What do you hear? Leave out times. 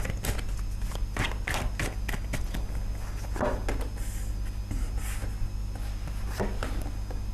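Tarot deck shuffled by hand: a fast, uneven run of crisp card clicks and snaps.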